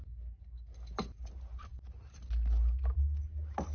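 Cloth drawstring pouches holding metal drinking straws being pulled from plastic storage bins: fabric rustling, with sharp clinks and taps, the loudest about a second in and near the end.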